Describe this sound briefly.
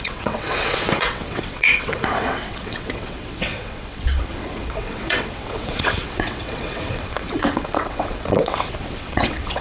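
Close-miked chewing and wet mouth sounds of two people eating fufu with okra soup and fried fish by hand.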